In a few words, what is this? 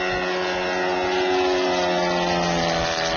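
model airplane engine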